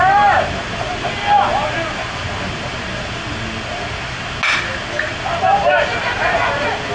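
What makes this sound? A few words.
baseball bat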